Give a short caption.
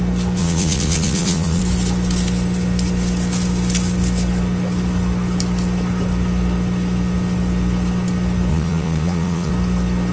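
Small rocks of filter media, zeolite and ceramic matrix, rattling and clattering in short bursts as they are scooped into a media bag, over a steady low hum.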